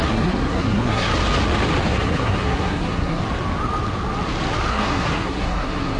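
Stormy wind and rushing sea, a steady roar that swells about a second in and then eases. Over it runs a faint, wavering whistle of wind, which drops out during the swell and returns.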